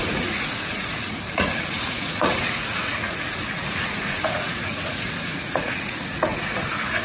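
Spaghetti in chilli sauce sizzling in a wok while a wooden spatula stirs and tosses it, with several sharp knocks of the spatula against the pan, the loudest about two seconds in.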